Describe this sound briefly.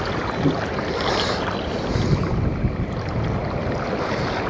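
Sea water washing against the stones of a breakwater pier, with wind on the microphone.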